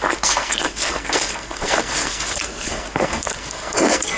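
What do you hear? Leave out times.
Close-miked eating sounds.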